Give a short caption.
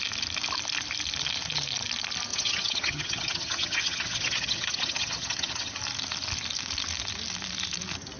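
Beef burger patties frying in hot oil in a shallow black pan, a dense crackling sizzle.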